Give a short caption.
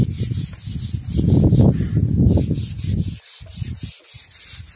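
A bundle of coconut-coir rope scrubbed back and forth over wet, acid-washed ceramic floor tiles.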